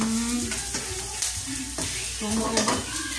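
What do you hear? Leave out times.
Onion, garlic and ginger sizzling in margarine in a frying pan over a gas burner, with scattered clicks and scrapes as they are stirred and the pan is moved.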